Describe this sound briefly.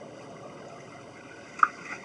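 Water sloshing and splashing as a small wooden boat slides off its trailer into the water at a launch ramp, over a steady low background.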